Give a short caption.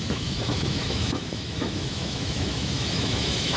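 Steam-hauled train (BR Standard Class 9F steam locomotive) rolling slowly.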